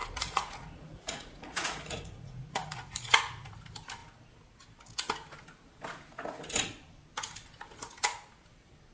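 Batteries being pushed one by one into a plastic toy's battery compartment: scattered sharp clicks and knocks of the cells against the plastic and the spring contacts.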